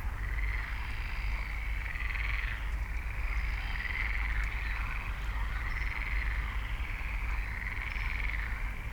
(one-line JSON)
{"date": "2021-06-26 23:50:00", "description": "23:50 Berlin, Buch, Moorlinse - pond, wetland ambience", "latitude": "52.63", "longitude": "13.49", "altitude": "51", "timezone": "Europe/Berlin"}